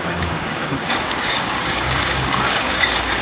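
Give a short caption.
A mountain bike being ridden over pavement: steady rolling noise with mechanical rattling and ticking from the bike.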